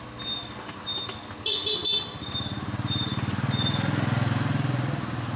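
A motorbike's engine going by, swelling to its loudest about halfway through and then easing off, after a short horn toot about one and a half seconds in.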